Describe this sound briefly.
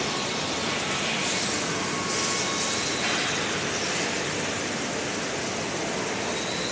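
Steady din of industrial machinery.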